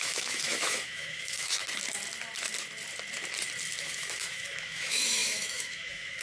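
Plastic Milo snack packet crinkling as gloved hands cut it open with scissors: irregular sharp snips and crackles, with a brief louder rustle about four and a half seconds in.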